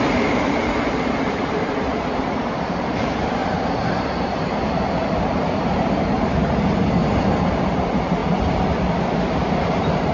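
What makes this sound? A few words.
freight train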